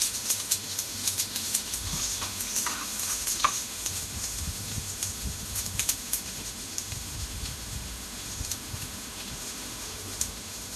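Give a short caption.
Tortang talong (eggplant omelette) frying in oil in a nonstick pan.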